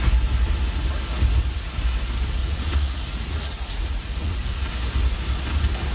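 Deep, steady rumble under a haze of hiss, an ambient sound-design score, with a brief high whoosh about three seconds in.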